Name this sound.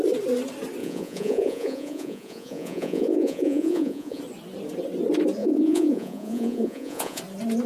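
pigeon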